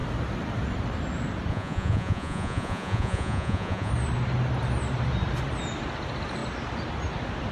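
Steady rushing noise of road traffic, with a low engine hum that swells for a couple of seconds midway, and a few short high bird chirps.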